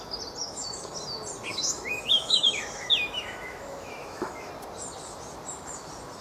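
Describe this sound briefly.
Songbirds singing in several bursts of quick high twittering phrases, over a steady background hum of distant traffic.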